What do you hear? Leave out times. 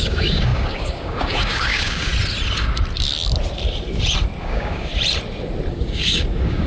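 Wind buffeting the microphone on open water, a steady low rumble.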